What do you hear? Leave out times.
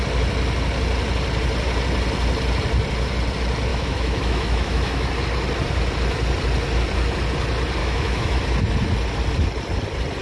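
Southern Class 377 electric multiple unit rolling across the level crossing.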